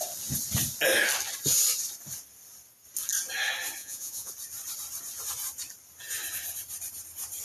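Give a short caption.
A man's breathy, wheezing laughter in a few short bursts.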